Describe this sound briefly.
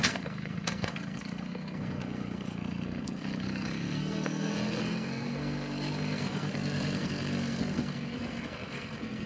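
A Yamaha motorbike's engine running as it is ridden.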